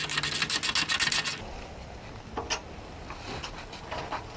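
Ratchet wrench clicking in a fast, even run, about ten clicks a second, as a 13 mm socket turns the bolt holding the motorcycle's fuel tank; it stops about one and a half seconds in, leaving a few faint knocks.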